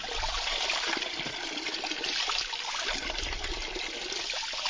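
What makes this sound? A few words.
water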